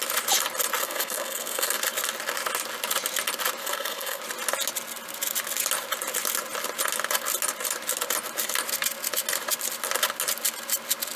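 ShengShou 9x9 puzzle cube being scrambled by hand: quick, irregular clicking and clacking of its plastic layers as they are turned.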